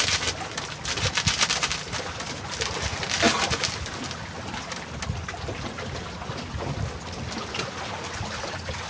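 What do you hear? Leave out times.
Choppy water slapping and lapping against a bamboo fishing raft in irregular surges, with a bird cooing.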